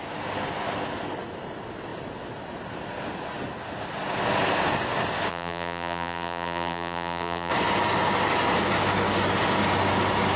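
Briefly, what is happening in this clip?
Union Pacific diesel locomotives working under load as they ram through snow drifts, the engines running steadily loud.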